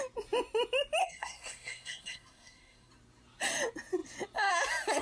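A person laughing: a run of quick giggles at the start, a quieter pause, then more laughter near the end.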